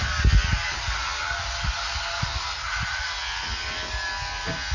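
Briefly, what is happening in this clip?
Electric toothbrush buzzing steadily while brushing a child's teeth.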